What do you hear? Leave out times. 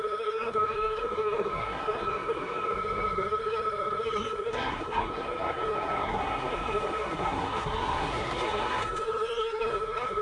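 Traxxas X-Maxx RC truck's brushless electric motor and drivetrain giving off a steady high whine.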